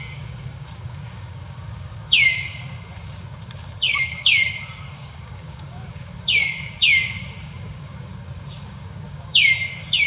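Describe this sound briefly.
A bird calling.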